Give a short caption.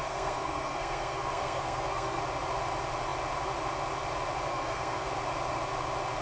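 Steady drone of an RC plane's E-flite Power 10 brushless electric motor spinning an 11x7 APC propeller in flight, under an even rushing hiss, unchanging in pitch and level.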